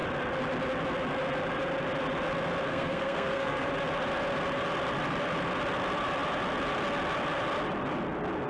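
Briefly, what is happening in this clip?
Metro train pulling away and speeding up through a tunnel.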